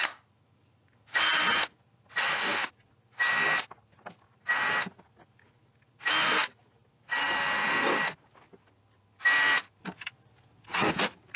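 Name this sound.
cordless drill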